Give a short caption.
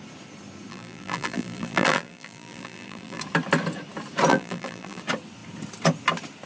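Irregular metallic clinks, knocks and rattles from a Fiat 500 engine and its fittings as it is worked loose by hand and lowered out of the engine bay on a transmission jack, with a few louder clanks among them.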